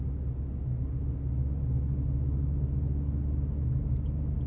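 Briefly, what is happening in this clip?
Car driving on the road: a steady low rumble of engine and road noise, with an engine hum that swells and fades several times.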